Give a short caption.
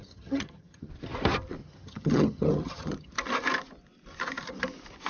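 Knocks and scrapes of a freshly caught bass being handled and laid on a plastic measuring board in a plastic kayak.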